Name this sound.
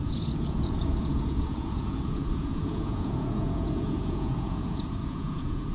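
birds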